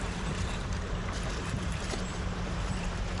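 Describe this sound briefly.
A steady low motor hum with no breaks, with occasional faint sharp clicks over it.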